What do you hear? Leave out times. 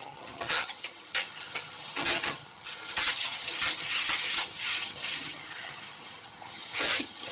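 Steel acrow props, an aluminium stepladder and wooden planks being handled and taken down: an irregular string of clanks and knocks.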